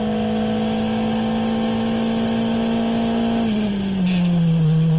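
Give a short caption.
Formula Renault 2.0 race car's four-cylinder engine heard from onboard. The pitch climbs through the gears, with a quick step at each shift.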